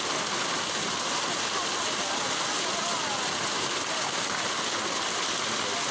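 Heavy rain pouring down steadily.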